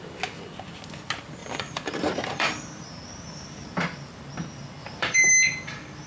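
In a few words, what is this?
microwave oven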